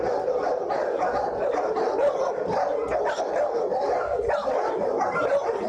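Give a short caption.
Many dogs barking at once in a shelter kennel block, a dense, continuous din of overlapping barks and yips with no break.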